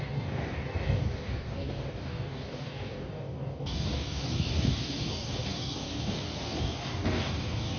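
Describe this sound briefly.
Street ambience: a steady low rumble and hiss of vehicle traffic, with faint voices.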